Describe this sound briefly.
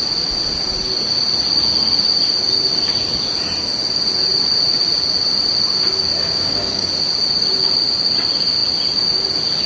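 Insects, such as crickets or cicadas, keeping up a steady high-pitched drone.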